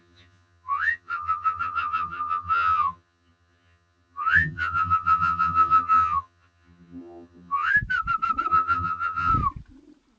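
A person whistling, probably to call pigeons into the loft, in three repeated calls. Each call is a quick upward sweep into a warbling held note lasting about two seconds. Pigeons coo faintly in the gaps.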